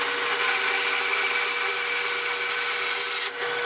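Horizontal metal-cutting bandsaw running, its blade cutting through steel bed frame angle iron with a steady motor and blade whine. The sound dips about three and a half seconds in, and there is a sharp click at the very end.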